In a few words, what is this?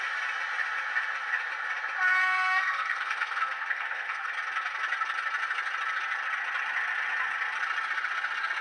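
model train sound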